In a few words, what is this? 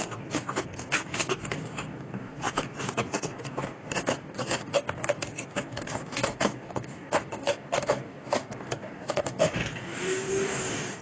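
scissors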